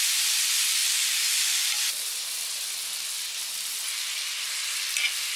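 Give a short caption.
Thin slices of beef brisket sizzling on a hot iron griddle over a wood fire. The sizzle starts suddenly and holds steady.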